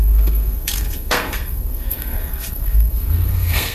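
Handling noise as cardboard eclipse glasses are taken off the camera lens: a handful of light clicks and taps, one with a short squeak, over a low rumble of handling.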